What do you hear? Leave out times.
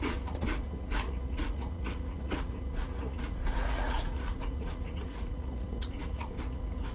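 Close-miked biting and chewing of a raw celery stick: scattered crisp crunches and mouth clicks over a steady electrical hum.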